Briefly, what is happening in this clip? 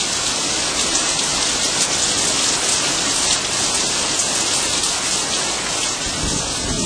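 Rain falling steadily in a nature-sound recording.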